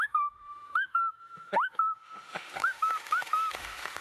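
A boy imitating a mobile phone's message tone with his voice: a run of quick rising chirps and short held whistle-like notes, all near one pitch, repeated several times. From about halfway a broad wash of noise rises behind it.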